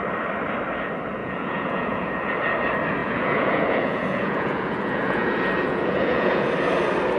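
Jet engines of an Airbus A319 on final approach, a steady rushing noise with a faint high whine that grows gradually louder as the airliner comes in to land.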